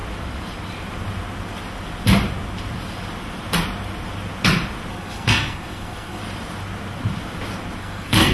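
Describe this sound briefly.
Sharp thumps and slaps of a child performing a kenpo karate form barefoot on a wooden floor.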